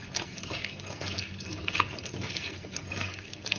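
A hand mixing cut raw potato sticks in a bowl of water: irregular small wet splashes and clicks as the sticks knock together, the sharpest one about two seconds in.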